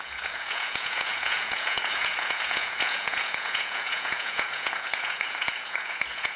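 Audience applauding, a dense patter of many hands with single sharp claps standing out; it starts suddenly and dies away near the end.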